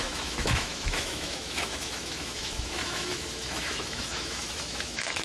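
Steady hiss with a single knock about half a second in, then a quick crinkling rattle near the end as a bag of powdered sugar is shaken over a pancake.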